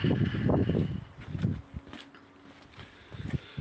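Footsteps of a person walking, several irregular steps in the first two seconds, then quieter with a few light clicks.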